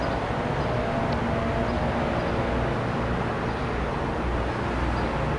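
Steady city street background noise: a low, even hum of distant traffic.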